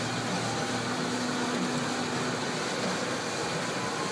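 Offset printing press running: a steady, even mechanical noise with a low hum that does not change.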